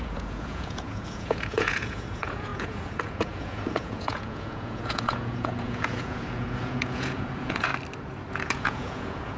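Snap-lock plastic food container being handled and opened. About a dozen sharp, irregular plastic clicks and knocks come as its lid clips are flipped open.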